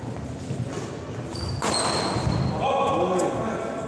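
Badminton play on an indoor court: a sharp smack about two seconds in, followed by a high, steady squeak of shoes on the court floor lasting almost a second, with a dull thud of footfall and then voices calling out.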